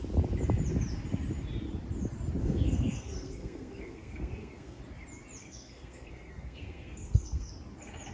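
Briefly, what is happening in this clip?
Small birds chirping and singing outdoors, with many short high sweeping notes.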